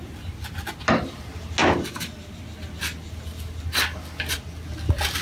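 A few short, scratchy pen strokes marking a plastic jawset against a foam boar mannequin, mixed with light rubbing as it is handled. The loudest stroke comes about one and a half seconds in.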